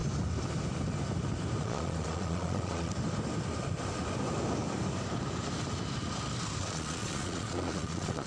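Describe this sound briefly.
Wind buffeting the microphone over the steady drone of a motorcycle being ridden along a road.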